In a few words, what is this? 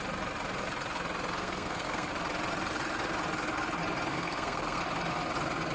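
diesel engine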